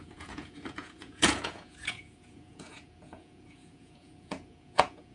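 Plastic model kit parts and tools being handled at a workbench: a second or so of rustling and scraping, then a series of sharp clicks and taps, the loudest about a second in and another sharp one near the end.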